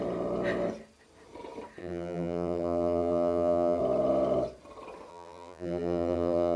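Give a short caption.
A large dog growling at its own reflection in a mirror.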